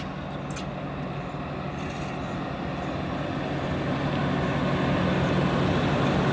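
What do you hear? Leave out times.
Alsthom diesel-electric locomotive with a Caterpillar engine running as it passes close by, hauling loaded stone hopper wagons.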